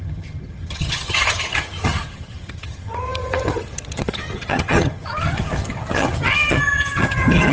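Domestic cat meowing in greeting: a short meow about two and a half seconds in, then a longer drawn-out meow near the end. A sharp thump about four and a half seconds in and some rustling come in between.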